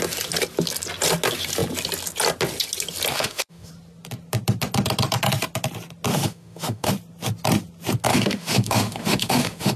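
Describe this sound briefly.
Hands pressing, squeezing and kneading slime, making rapid trains of crackling and popping clicks.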